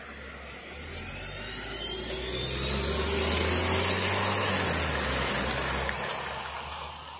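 LiAZ 5292.67 city bus with a YaMZ-53624 compressed-natural-gas engine pulling away from a stop and accelerating past. The engine sound swells as the rear of the bus goes by about three and a half seconds in, then fades as it drives off, with a rising whine as it gets under way. A short sharp click right at the start.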